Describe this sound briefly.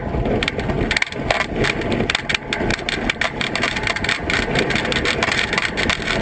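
Iceboat sailing over lake ice: a loud, steady, rough rumble and rattle from the runners and hull on the ice, mixed with wind on the microphone.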